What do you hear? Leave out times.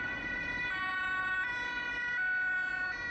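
Two-tone sirens of several emergency vehicles sounding at once, their high and low notes alternating and overlapping, over passing street traffic.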